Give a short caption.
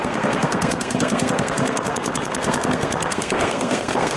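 Several paintball markers firing rapid strings of shots at once, a dense, continuous rattle of pops.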